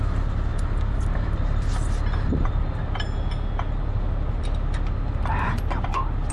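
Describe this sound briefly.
Heavy diesel tow truck engine idling steadily, with scattered light clinks of a steel tow chain being handled.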